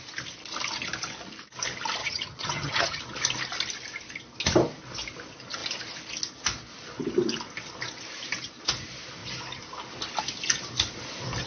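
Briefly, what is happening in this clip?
Raw oysters being washed in a plastic colander dunked and swished in a stainless steel basin of water.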